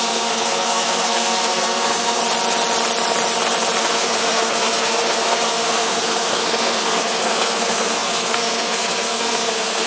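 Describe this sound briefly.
DJI Mavic 2 Zoom quadcopter's motors and propellers whining steadily in flight, heard from a camera slung just beneath them.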